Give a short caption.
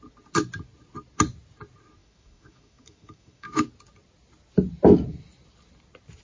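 Screwdriver working a small brass fitting loose inside a disassembled carburetor body: scattered light metal clicks and scrapes.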